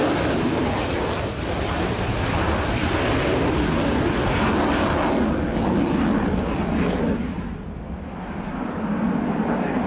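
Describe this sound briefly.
Eurofighter Typhoon's twin Eurojet EJ200 turbofan engines running at high power with afterburners lit as the jet turns, a loud continuous jet noise.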